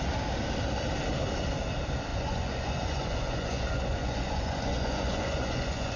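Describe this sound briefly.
Amtrak Auto Train's autorack cars rolling steadily past, wheels rumbling on the rails, with faint steady wheel squeal.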